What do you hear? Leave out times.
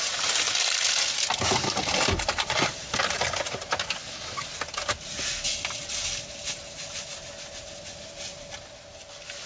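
Crinkling and rustling with scattered clicks and light knocks of things being handled, over a faint steady hum.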